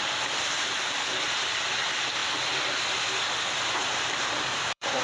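Village chicken pieces sizzling as they fry in oil with ginger, lemongrass, garlic and shallots: a steady hiss that cuts out abruptly about five seconds in and comes back much louder.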